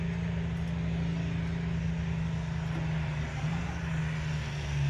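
A WWII-era military half-track's engine running steadily at low speed, its pitch dipping slightly about three and a half seconds in and again near the end, where it grows a little louder.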